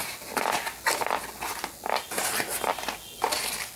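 Cardboard shipping box being opened by hand, with a string of short, irregular scrapes and rustles from the cardboard flaps and the packing paper inside.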